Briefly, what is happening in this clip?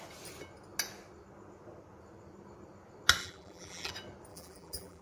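Table knife clicking and scraping against a ceramic plate while slicing a cake. There are a few light, sharp clicks.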